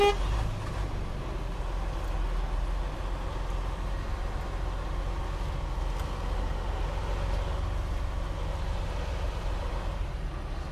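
Semi-truck diesel engine running steadily, heard from inside the cab as the truck pulls away across the parking lot, a low rumble with road and cab noise. A brief tone sounds just after the start.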